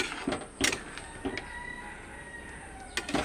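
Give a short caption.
A metal spatula knocking a few times against a steel kadhai as fried pakoras are stirred into simmering dal gravy.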